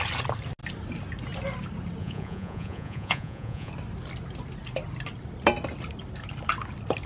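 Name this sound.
water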